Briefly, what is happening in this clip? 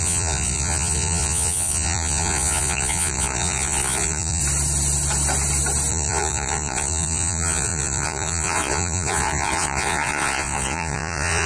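Diesel engine of a compact loader running steadily under load while its hydraulic auger drills a footing hole.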